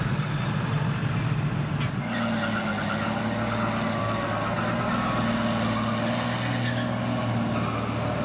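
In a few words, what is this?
truck engine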